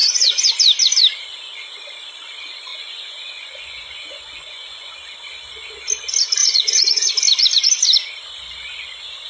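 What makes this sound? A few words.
songbird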